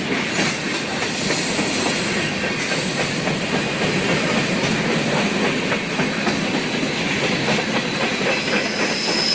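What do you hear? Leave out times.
Freight cars (tank cars and covered hoppers) rolling past close by, a steady rumble of steel wheels on the rails with clickety-clack over the joints.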